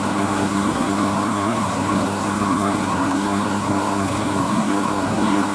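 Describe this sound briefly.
Blomberg WNF9448 washing machine drum and motor spinning steadily in a low-speed final spin at about 300 rpm, with an even motor hum and whine.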